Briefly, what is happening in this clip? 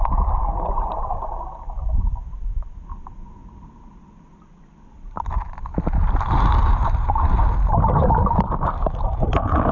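Muffled rushing and gurgling of river water heard through an underwater camera housing.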